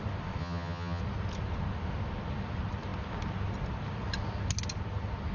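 Steady low rumble of wind on the microphone beside a river, with a few faint ticks and, a little before the end, a quick cluster of sharp clicks as fishing tackle and a mesh keep net are handled.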